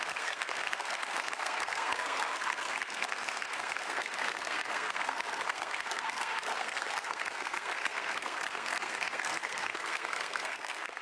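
Audience applauding, a dense steady clapping that fades and then cuts off abruptly near the end.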